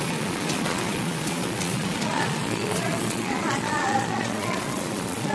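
Horse trotting on soft sand arena footing: muffled hoofbeats over a steady low hum.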